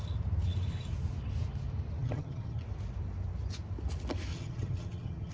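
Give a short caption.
Steady low rumble of an idling engine, with a few faint ticks and rustles from hands adjusting hook-and-loop straps on a folded fire hose bundle.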